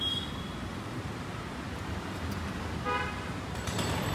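Busy city street traffic: a steady hum of vehicles, with a vehicle horn sounding briefly about three seconds in.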